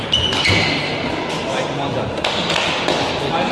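Sports-hall badminton sounds: two short shoe squeaks on the court floor early on, then three sharp racket-on-shuttle clicks in quick succession in the second half, over indistinct background voices echoing in the hall.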